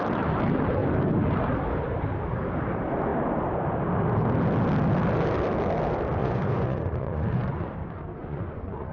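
F-16 Fighting Falcon fighter jet passing overhead, its jet engine loud and rumbling throughout, swelling around the middle and easing a little near the end.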